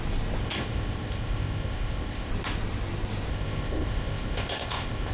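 Sparse, crisp little clicks of perlite grains being picked and rubbed off an alocasia corm by fingers: a few single clicks, then a quick run of them near the end, over a faint steady hum.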